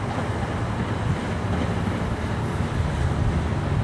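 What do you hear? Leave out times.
Wind gusting on the microphone.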